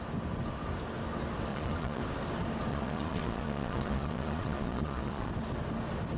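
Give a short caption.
Diesel freight locomotives running with a steady low drone as a train approaches, with faint clicks of wheels on the rails.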